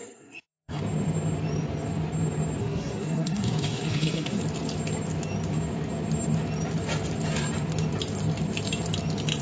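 Cumin seeds crackling in hot oil in a stainless steel kadai: sharp pops start about two and a half seconds in and grow busier as the seeds fry. A steady low hum runs underneath.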